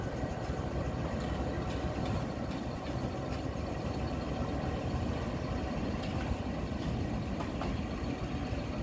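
GE U20C (Pakistan Railways GEU-20 class) diesel-electric locomotive running steadily as it moves a train past, a continuous low engine rumble with a few faint clicks.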